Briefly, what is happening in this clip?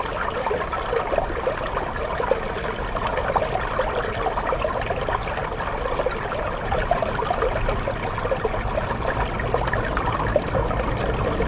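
River water flowing and bubbling over a stony bed, heard through a camera held underwater: a steady rush with a fine crackle of small ticks.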